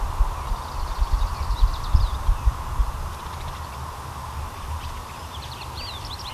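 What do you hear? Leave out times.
Outdoor garden ambience.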